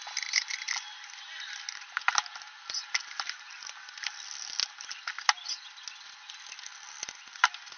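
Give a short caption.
Irregular sharp clicks and knocks of a JBL Xtreme speaker's plastic housing being handled and fitted back together, with a hand screwdriver worked against it.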